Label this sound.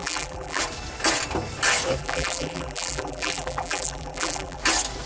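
ratchet wrench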